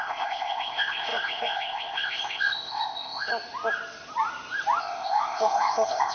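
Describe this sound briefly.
Tropical rainforest chorus of many animals calling at once: rapid pulsed trills keep going under many short, sharply rising calls and whistles.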